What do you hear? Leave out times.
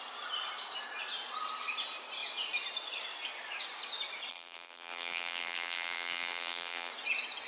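Small songbirds chirping and trilling in quick runs of high notes, phrase after phrase with short gaps between.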